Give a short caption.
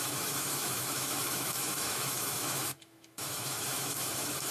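Ambient track of steady rain and a crackling wood fire: an even hiss with sparse sharp crackles.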